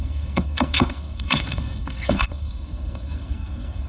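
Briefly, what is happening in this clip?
Wooden mallet striking the spine of a knife, batoning the blade down through a small log to split it.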